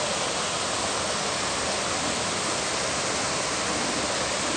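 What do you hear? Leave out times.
Waterfall pouring into a pond: a steady, unbroken rush of falling water.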